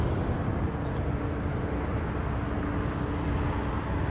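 Steady low rumbling outdoor background noise, with a faint steady hum from about a second in until near the end.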